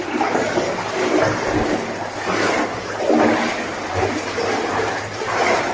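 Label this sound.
wading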